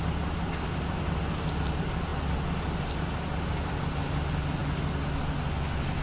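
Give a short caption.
Motor vehicle engine idling steadily, a constant low hum.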